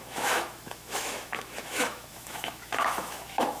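Hands stretching and folding soft, sticky baguette dough in a plastic tub during bulk fermentation: a series of soft squelching, sticky handling sounds with a few light clicks from the tub.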